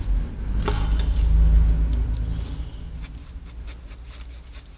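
A stick scraping and clicking in a small metal bowl as marble resin and hardener are stirred together. Under it is a low rumble that swells over the first two seconds and then fades away.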